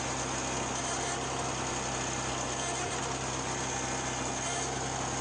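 Farmall 560's six-cylinder gasoline engine idling steadily, freshly cold-started with the choke just pushed back in.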